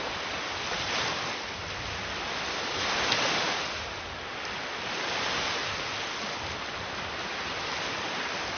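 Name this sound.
lake waves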